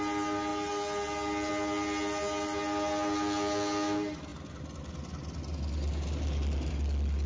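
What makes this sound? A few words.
diesel locomotive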